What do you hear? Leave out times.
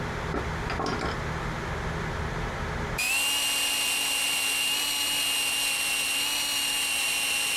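A few light knocks of tools being handled.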